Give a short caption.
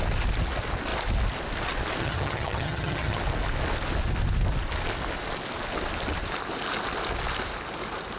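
Hot sulphur spring water bubbling in a shallow pool, a steady rushing hiss.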